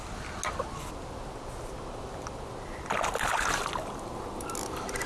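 Small waves lapping and sloshing against the hull of a Predator MX fishing kayak. A sharp click comes under half a second in, and a short run of clicks and rattling about two and a half seconds in.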